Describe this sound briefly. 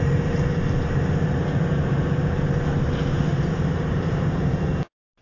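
Steady low running noise of a moving bus heard from inside the passenger cabin, engine and road noise together with a faint steady hum.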